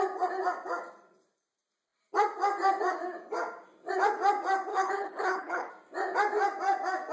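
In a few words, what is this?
dog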